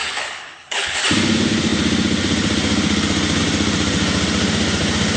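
A 2024 Jawa 350's 334 cc liquid-cooled single-cylinder engine being started: a starter cranks for about a second, there is a brief break, then the engine catches about a second in and settles into a steady idle.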